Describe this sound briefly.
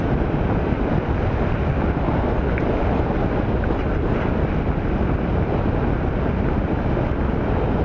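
Steady rush of wind on a helmet-mounted microphone, which has a makeshift ShamWow cloth windscreen, while riding a Honda ST1300 motorcycle at road speed, with engine and road noise underneath.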